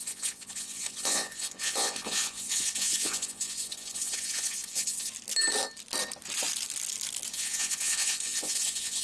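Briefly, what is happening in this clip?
Cellophane candy wrappers crinkling continuously as peppermint hard candies are unwrapped by hand, with frequent sharp clinks of the candies dropping into glass wine glasses.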